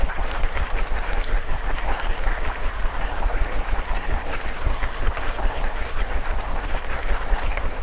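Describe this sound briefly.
Steady sound of rushing stream water, with a low steady hum beneath it and a fast, even pulsing in level.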